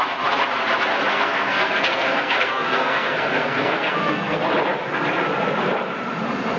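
Military fighter jet's engines in flight, a steady rushing noise with no clear pitch.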